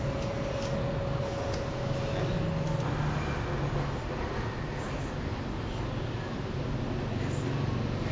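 Steady low background rumble with a faint steady whine that stops about two and a half seconds in. A few faint light metallic clicks come from an Allen wrench working the mounting bolts of a bicycle's mechanical disc brake caliper.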